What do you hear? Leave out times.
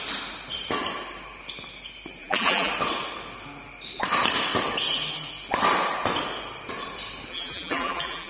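Badminton doubles rally.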